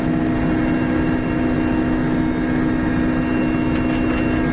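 Helicopter cabin noise: engine and rotor running steadily, heard from inside the aircraft, loud and unchanging with a constant low two-note hum.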